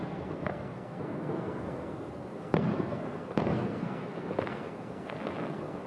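Aerial firework shells bursting overhead: two sharp booms about two and a half seconds in, less than a second apart, then weaker pops. Each blast is trailed by a long rolling echo.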